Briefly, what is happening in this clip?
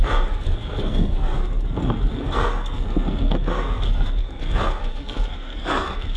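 Mountain bike descending a dirt trail: wind buffeting the microphone with steady rumble, tyres on dirt and frequent rattles and knocks from bumps.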